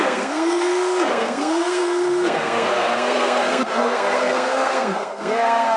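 Countertop blender motor running on a jar of orange vegetable mixture, its pitch repeatedly sagging and recovering about once a second as the blades churn the thick contents.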